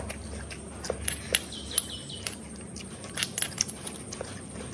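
Light scattered clicks and taps of a spoon and fingers handling a raw oyster in its shell, with a short high chirp about two seconds in.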